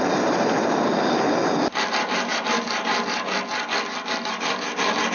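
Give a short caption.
A propane torch flame hissing steadily on a cast-iron ring gear.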